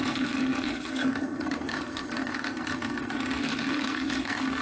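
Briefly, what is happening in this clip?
Magnetic stir plate spinning a stir bar through a flask of hot agar and malt-extract mixture: a steady hum with the liquid swirling.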